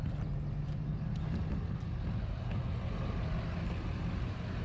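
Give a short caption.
Motor vehicle engine running steadily as a low rumble.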